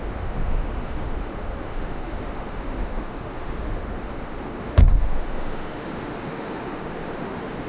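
Wind gusting through a forest, with a heavy low rumble of wind on the microphone that is strongest in the first few seconds. About five seconds in comes a single sudden loud thump, the loudest moment, which dies away within about a second.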